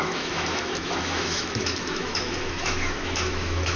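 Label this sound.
tire stitcher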